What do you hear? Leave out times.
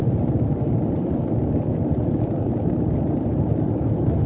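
A heavy truck's Cummins diesel engine running steadily, heard from inside the cab as the truck drives at low speed.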